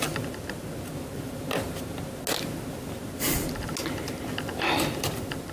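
Hard plastic toy speeder handled while a cargo net is worked onto its hooks: a few sharp plastic clicks, the loudest about two and a half seconds in, with soft rustles between.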